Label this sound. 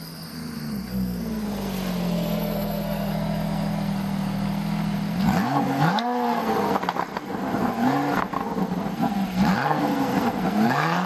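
car exhaust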